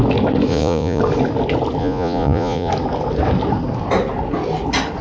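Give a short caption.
Scattered light clicks and knocks, about eight of them at uneven spacing, over faint steady room noise with a low hum.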